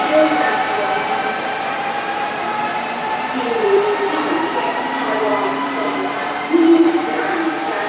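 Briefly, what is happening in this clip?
Electric trains in an underground station.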